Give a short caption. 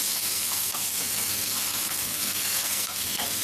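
Cubes of pork belly sizzling in a frying pan, a steady high hiss, with scattered light clicks as wooden chopsticks turn the pieces against the pan.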